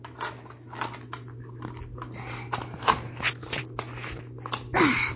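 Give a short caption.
Irregular small clicks, crackles and crunches of close handling: plastic toy parts and fingers working right by the phone's microphone, over a steady low hum.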